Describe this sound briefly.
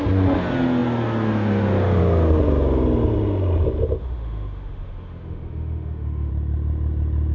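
BMW M2's turbocharged straight-six running through a full iPE titanium exhaust, accelerating hard with its pitch climbing, stepping down at a gear change and falling again as the car passes.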